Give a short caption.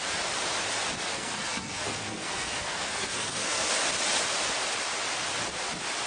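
Steady rushing of wind on the microphone over surf washing in shallow sea water.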